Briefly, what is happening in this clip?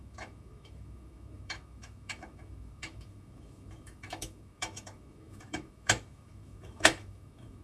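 Small screwdriver driving a tiny screw into the plastic of a scale-model car door: scattered light clicks and ticks at an uneven pace.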